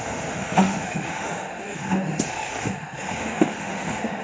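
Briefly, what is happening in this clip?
JCB 4DX backhoe loader's diesel engine running as its front bucket pushes through and crushes a pile of full beer cans, with many short crunching and clattering clicks from the metal cans.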